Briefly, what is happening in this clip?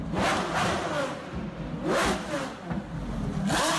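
Pagani Zonda Revolution's Mercedes-AMG V12 rumbling low with a series of sharp throttle blips, each rev rising and falling quickly in pitch, as the car rolls away down the pit lane.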